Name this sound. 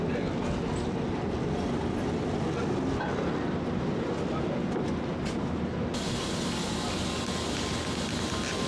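steamer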